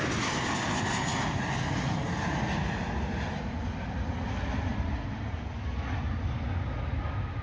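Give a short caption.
Jet airliner taking off and passing by at takeoff power.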